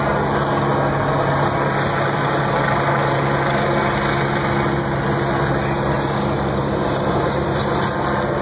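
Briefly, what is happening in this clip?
Fire truck's diesel engine idling, a steady low hum with an even pitch.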